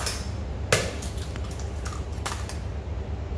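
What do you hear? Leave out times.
Eggs being cracked and the shells dropped into a stainless-steel bowl: a few sharp taps and clicks.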